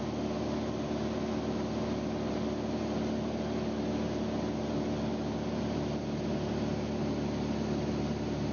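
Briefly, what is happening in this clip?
Light aircraft's piston engine and propeller droning steadily, heard from inside the cabin.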